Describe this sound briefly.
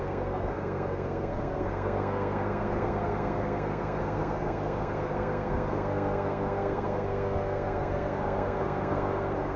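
Motor scooter engine running at a steady cruising pitch while riding at road speed, with wind and road noise rushing over the scooter-mounted microphone.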